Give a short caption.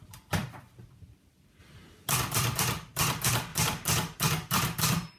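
Hermes Baby portable typewriter being typed on.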